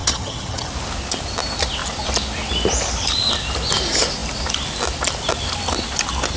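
Close-up chewing of stir-fried frog, its small bones crunching in many sharp, irregular clicks.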